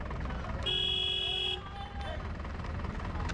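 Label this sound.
vehicle horn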